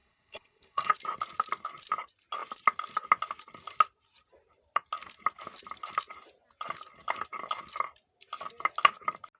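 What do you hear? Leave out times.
A stone muller rubbed back and forth on a flat grinding stone (sil-nora), crushing tomatoes into paste.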